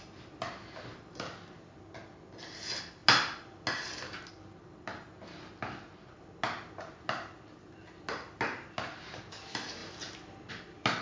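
A utensil clinking and knocking against a bowl at irregular intervals while a ricotta and milk filling is stirred, with one louder knock about three seconds in.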